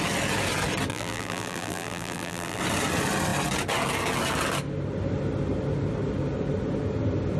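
Industrial laser engraving machine burning a design into a chalkboard panel at high beam speed: a loud, steady hiss with two brief breaks, which cuts off sharply about four seconds in as the beam stops. The machine's low, steady hum carries on underneath.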